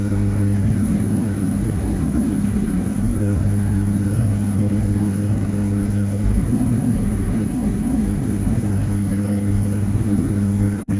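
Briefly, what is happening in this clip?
Fishing trawler's inboard diesel engine running steadily, a constant low drone.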